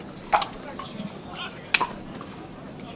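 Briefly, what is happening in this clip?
Pickleball paddles striking a plastic ball in a rally.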